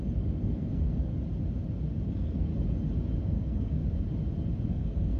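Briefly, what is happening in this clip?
Cabin noise of a Boeing 737-500 taking off: its CFM56-3 turbofans run at takeoff power with a steady low rumble and a faint high whine above it, as the jet rolls down the runway and lifts off.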